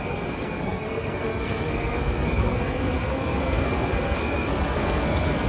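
Moscow metro train running at speed, a loud steady rumble of wheels on track with a thin, steady high wheel squeal running through it, growing slightly louder.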